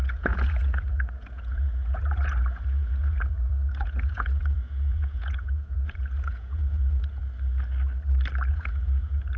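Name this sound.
kayak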